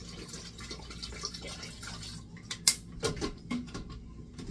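Water poured from a bottle into a blender jug, a faint trickling hiss. From about three seconds in come several sharp clicks and knocks of hard plastic.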